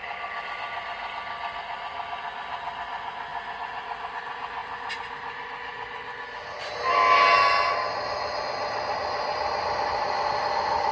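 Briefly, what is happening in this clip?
Model diesel locomotives running with a steady engine drone.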